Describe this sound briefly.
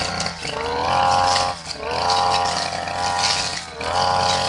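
Backpack brush cutter with a metal cutting blade.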